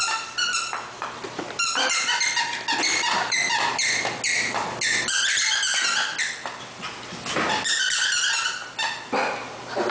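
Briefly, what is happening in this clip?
Havanese puppies yipping and barking in play: many short, high-pitched yips in quick runs.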